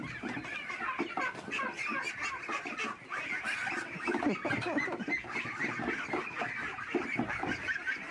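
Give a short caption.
A flock of ducks and chickens calling all at once as they crowd out of a coop door, a dense, continuous clamour of many short overlapping calls.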